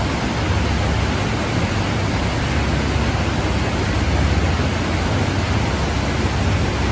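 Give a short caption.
Waterfall cascading over rocks: a steady, dense rush of falling water, heaviest in the low end.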